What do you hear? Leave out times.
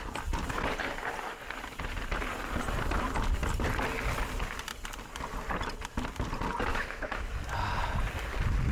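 Mountain bike ridden over rocky, gravelly desert singletrack: knobby tyres crunching over loose dirt and rock, with frequent clicks and knocks from the chain and frame over the bumps.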